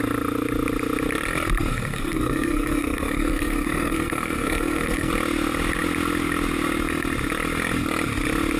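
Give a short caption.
A 2002 Honda 400EX ATV's single-cylinder four-stroke engine running steadily under way, with scattered clattering knocks as the quad rides over rutted snowy ground.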